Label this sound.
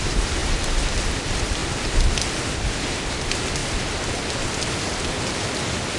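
rain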